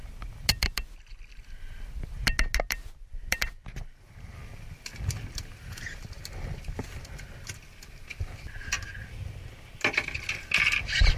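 Sharp clicks and knocks of rod-and-reel handling while a saithe is brought in. Near the end comes a louder clatter of knocks and rattling as the fish comes aboard onto the aluminium checker-plate deck.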